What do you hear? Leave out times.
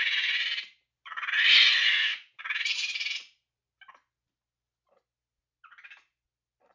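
Monkey's angry chatter.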